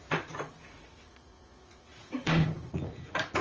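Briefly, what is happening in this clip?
Kitchen clatter: several clicks and knocks of things being handled.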